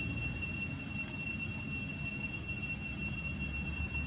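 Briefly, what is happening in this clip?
Steady low rumble with a constant high-pitched whine over it, and a few faint short chirps.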